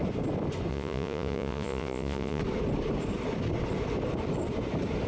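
Indian Railways train running at speed, heard from inside the coach. The wheels rumble steadily on the rails, with a few faint clicks.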